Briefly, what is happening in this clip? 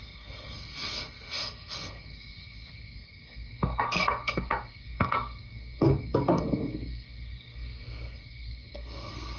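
Steel wool scrubbing a rusty steel blade in a tray of liquid.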